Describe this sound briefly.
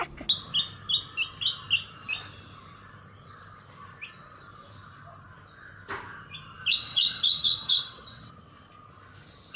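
Puppies whimpering and yipping in high, wavering cries.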